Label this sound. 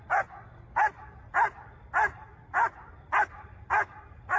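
dog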